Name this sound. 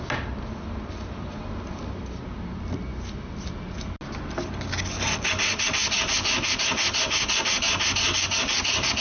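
sandpaper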